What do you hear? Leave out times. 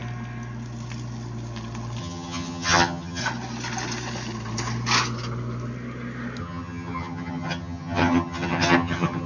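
JCB 3DX backhoe loader's diesel engine running steadily as the backhoe digs and dumps soil. Several sharp knocks and clatters from the bucket and stones come through over the engine.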